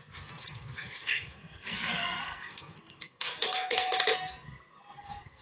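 Metallic clicks, clinks and rattles, with a short ringing metal note among a cluster of clicks about three and a half seconds in.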